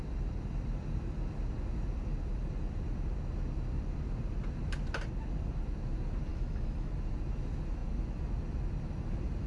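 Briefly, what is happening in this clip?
Steady cabin noise of an Airbus A321 on approach, a deep rush of airflow and engine drone heard from a window seat.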